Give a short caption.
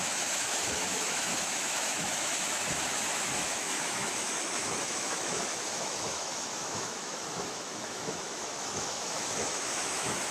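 White water churning out of the outlet of an Archimedean screw hydro turbine and over the river weir beside it.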